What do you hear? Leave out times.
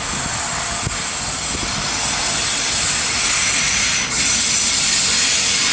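Container freight trains running past on electrified track: the wagons roll by with steady wheel-and-rail noise and a high wheel squeal.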